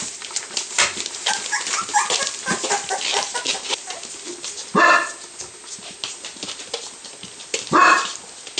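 Cardigan Welsh Corgi barking twice, about three seconds apart, each bark short and loud. Before them come faint squeaks from the 3-week-old puppies and light clicks.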